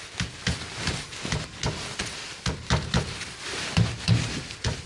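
Hands pressing and patting a round engine air filter element into its housing on a John Deere 8R tractor, working it into its seat. This gives an irregular string of knocks and taps, the loudest near the end.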